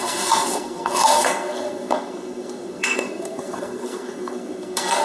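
A spoon knocking and scraping against a bowl and glass as whipped dalgona coffee is scooped out and spooned onto milk. There are about six short, irregular clinks and scrapes.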